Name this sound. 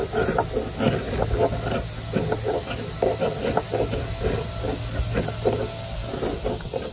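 knife carving wood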